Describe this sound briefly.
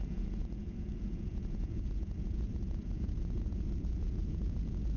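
Boeing 737-800 cabin noise on the ground.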